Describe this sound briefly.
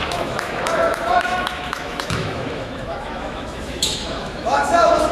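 A basketball bouncing and dribbled on a hardwood gym floor, in repeated short knocks, with players' and spectators' voices in a large gym.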